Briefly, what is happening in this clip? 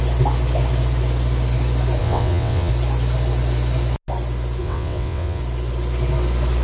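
Fish-room aquarium ambience: a steady low hum with water trickling and small bubbling pops throughout.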